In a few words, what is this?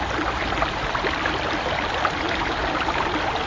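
stream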